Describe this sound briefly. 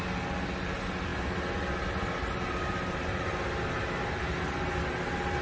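Steady hum and rush of a large exhibition hall's ventilation, with a few faint steady tones over it.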